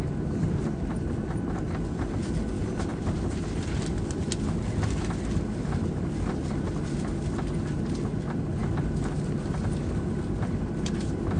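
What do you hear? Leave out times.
Cabin noise inside a taxiing Boeing 737-700: a steady low rumble from its CFM56 engines and the rolling landing gear, with a few light knocks and rattles.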